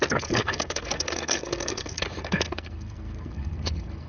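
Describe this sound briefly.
Steel recoil-starter spring of a chainsaw being wound by hand into its pulley.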